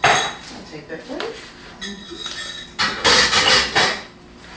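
Metal spoon knocking and scraping against a mixing bowl while stirring batter: one sharp clatter near the start, then a quick run of louder knocks and scrapes a little past three seconds in.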